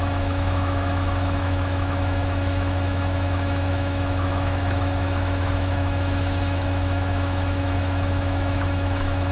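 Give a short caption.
Steady electrical mains hum: a constant low drone with a couple of fainter higher steady tones above it, over a light hiss.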